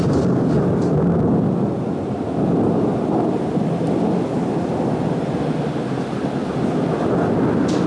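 Thunder rolling in one long, low, unbroken rumble that swells and eases.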